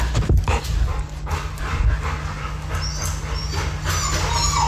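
A dog whimpering in short high calls in the second half, after a sharp knock about half a second in, over a steady low hum.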